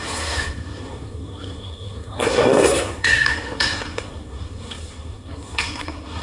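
Metal spoon clinking and scraping against a glass bowl of dudroti in milk: one clear clink that rings briefly a little before the middle, and a few lighter ticks later. Just before the ringing clink comes the loudest sound, a short rush of noise.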